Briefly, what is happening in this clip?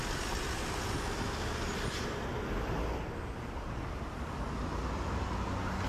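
Steady rush of wind over the microphone of a camera on a moving bicycle, with the noise of city street traffic around it.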